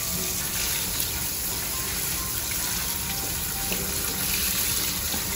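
Kitchen tap running water onto chopped spinach leaves in a perforated aluminium colander while they are rinsed clean. It starts abruptly and stops shortly before the end.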